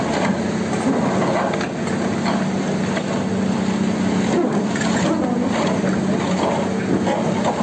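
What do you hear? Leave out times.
Kobelco SK200 hydraulic excavator's diesel engine running steadily under working load, with a constant low hum and mechanical noise as the machine handles a bored-pile casing pipe.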